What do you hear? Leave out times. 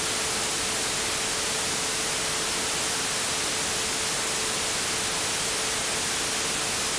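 Static hiss from a 1980s analogue television tuned with no antenna: a loud, steady hiss, brightest in the highs, with a faint steady tone underneath.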